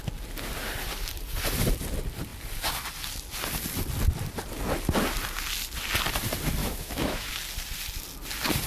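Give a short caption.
Hands squeezing and rubbing a sponge close to a microphone, making soft irregular rustling and scratching.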